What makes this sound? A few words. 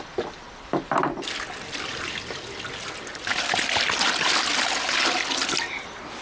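running water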